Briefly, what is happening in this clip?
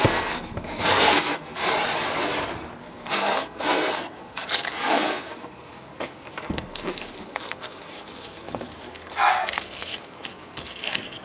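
Hands rubbing, patting and scraping a white mound of damp mix to shape a model volcano, in a run of uneven strokes.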